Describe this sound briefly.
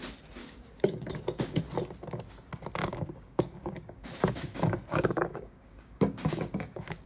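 Irregular clattering: many sharp knocks and clicks at uneven intervals.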